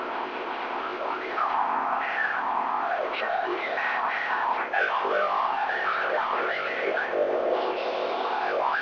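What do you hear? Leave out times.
CB radio receiver on a crowded AM channel 6, with several stations transmitting over one another: garbled, warbling voices mixed with steady heterodyne whistles, the signal meter pinned.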